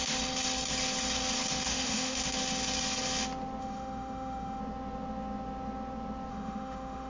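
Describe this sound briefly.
Electric arc welding.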